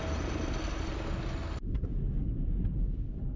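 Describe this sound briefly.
A tracked snowcat running over snow: its engine and tracks make a loud, dense noise with a faint steady engine note.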